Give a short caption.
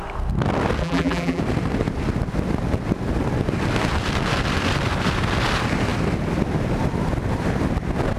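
Heavy wind buffeting the microphone of a camera held out the window of a moving truck at highway speed.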